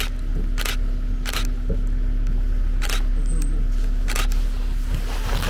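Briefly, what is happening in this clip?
DSLR camera shutters firing.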